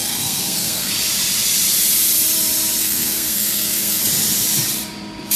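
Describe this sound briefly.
CNC plasma cutting torch cutting diamond-tread plate.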